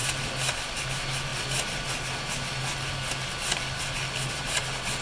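A sheet of paper rubbing and rustling as it is slid back and forth under a 3D printer's nozzle to check the gap to the bed, with faint irregular ticks over a low hum.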